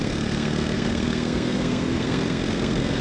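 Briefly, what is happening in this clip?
Racing go-kart engine running hard, its pitch climbing steadily along the straights and dropping sharply into corners a few times.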